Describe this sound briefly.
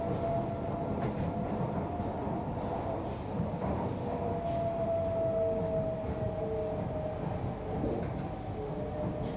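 Singapore MRT train running at speed, heard from inside the carriage.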